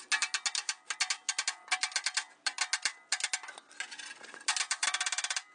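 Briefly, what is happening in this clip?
Hammer rapidly tapping steel sheet metal of a 1949 Farmall Cub, beating a low spot beside a fresh patch weld back up; each blow rings with a metallic pitch.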